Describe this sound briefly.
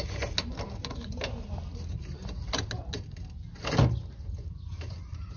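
Motorcycle roller drive chain being handled and fitted: irregular metallic clicks and clinks of the links and tools, over a low steady rumble.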